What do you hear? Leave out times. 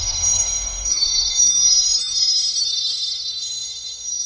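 Wind chimes ringing.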